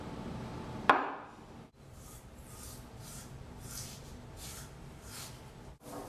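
A ceramic mug set down on a table with a sharp knock about a second in, then a toothbrush scrubbing teeth in even strokes, about one and a half a second.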